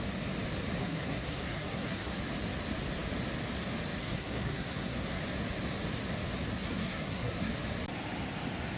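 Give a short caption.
Steady rushing of river water pouring over a low earthen bank in a small waterfall.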